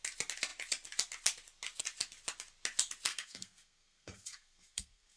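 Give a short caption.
Small tarot deck being shuffled by hand.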